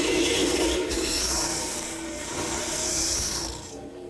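Spindle sander running while the curved edge of a wooden towel-bar bracket is sanded against its drum: a steady rasping hiss that stops near the end.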